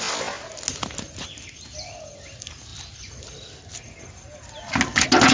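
Live fish flapping against the bottom and sides of a metal bucket: a rapid, irregular run of loud slaps and knocks in the last second and a half. Before that, a faint splash as the cast net lands on the pond near the start.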